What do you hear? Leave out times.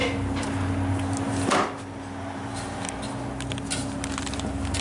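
Bread dough being pulled by hand from a steel mixer bowl and dropped into a plastic tub: soft handling knocks and clicks.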